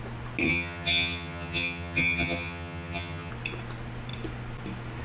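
Metal fork clinking and scraping against a clear glass bowl while spearing salad: about nine sharp, ringing taps over some four seconds, the first few loudest, then fainter.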